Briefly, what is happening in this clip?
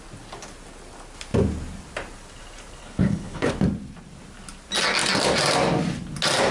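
A few handling clicks and knocks.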